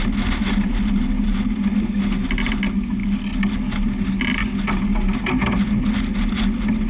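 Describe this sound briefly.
Wind buffeting the microphone and water rushing along the hull of a heeled sailing yacht driving hard through chop in a stiff breeze, a steady loud rumble and hiss.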